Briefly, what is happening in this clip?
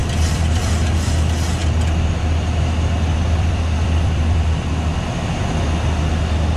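Boeing 737-800 flight deck in the climb: a steady drone of engines and rushing air with a strong low hum.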